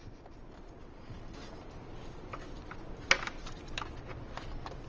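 A steel Allen wrench clicking and scraping in the 5 mm hex bolt of a BMW M54 camshaft position sensor as the bolt is worked loose, with a sharper click a little past halfway.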